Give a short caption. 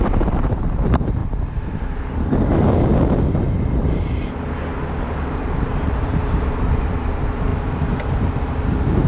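Wind buffeting the microphone high on a ship's radar mast.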